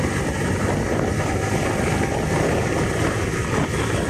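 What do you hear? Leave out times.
Motorcycle riding at highway speed: wind rushing over the microphone with the Yamaha R15 V3's single-cylinder engine running steadily underneath in sixth gear.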